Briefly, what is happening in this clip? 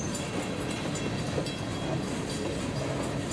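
Open-top coal hopper cars of a freight train rolling past: a steady, loud rumble of wheels on rail with clatter over the joints, and thin steady high-pitched tones riding over it throughout.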